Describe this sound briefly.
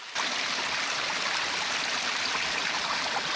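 Small rocky mountain creek running and splashing over stones in a steady wash of water.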